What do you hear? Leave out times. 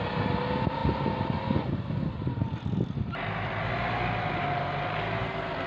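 Tractor diesel engine running under load as the tractor pushes through brush, its pitch rising and falling with the load.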